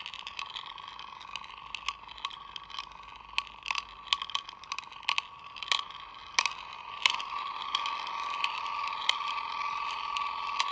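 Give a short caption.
Foreverspin metal spinning top spinning on a mirror: a steady high ringing hum, broken by many sharp clicks as the green marble knocks against it. The hum grows louder, swells briefly.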